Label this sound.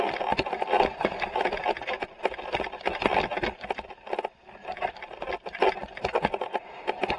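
mountain bike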